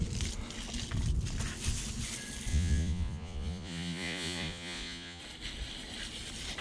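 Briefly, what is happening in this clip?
Garden hose spraying water onto a muddy mountain bike, a continuous hissing splash as the jet hits the frame and wheels.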